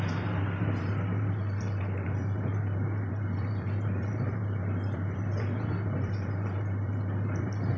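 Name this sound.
hum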